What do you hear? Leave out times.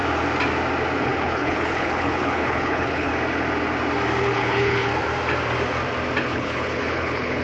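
Tata Hitachi compact crawler excavator's diesel engine running steadily while the boom is raised, with a few light clicks along the way.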